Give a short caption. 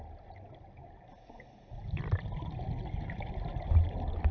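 Scuba breathing underwater through a regulator.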